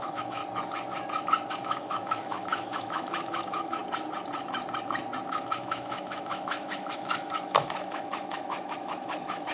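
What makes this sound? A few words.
spoon in sieve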